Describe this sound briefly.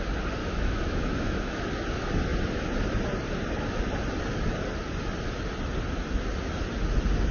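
City street traffic noise.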